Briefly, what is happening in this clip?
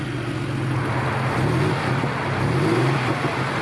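Porsche 964 911 Turbo S2's turbocharged flat-six revving and accelerating, its pitch climbing in repeated rising sweeps and dropping back as it shifts up through the gears. The sound jumps abruptly between runs a few times.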